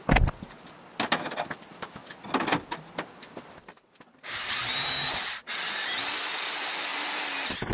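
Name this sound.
drill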